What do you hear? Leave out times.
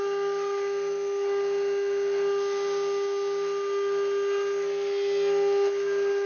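CNC router spindle running with a steady high whine as its small engraving bit cuts grooves into an acrylic sheet, throwing off plastic chips.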